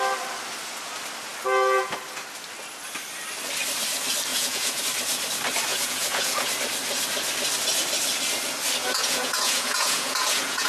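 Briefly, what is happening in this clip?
Noodles sizzling as they stir-fry in a wok over a gas burner.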